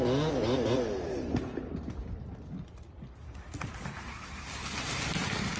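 Chainsaw revving up and down, high in a tall pine, as the tree's top is cut through. It is followed from about three and a half seconds in by a rising rush of noise as the cut top tips off and falls.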